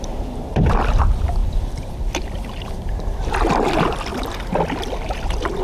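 Kayak paddling: a sharp knock about half a second in, then the swish and splash of the paddle blade in the water about three and a half seconds in, over a steady low rumble.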